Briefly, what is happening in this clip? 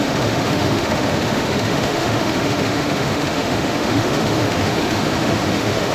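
Paddy thresher running under load, its threshing drum driven by a J190NL engine, while sheaves of paddy are fed into it: a steady, dense mechanical noise.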